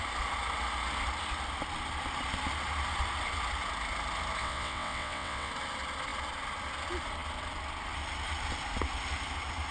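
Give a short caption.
Kart engine running at racing speed, heard from onboard with heavy wind rumble on the camera; its pitch dips and rises again as the kart slows for a corner and accelerates out.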